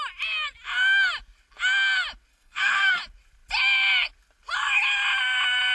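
High-pitched shouted calls pacing a dragon boat crew's paddle strokes: short quick calls at first, then slower, longer ones, and one long held yell starting about four and a half seconds in.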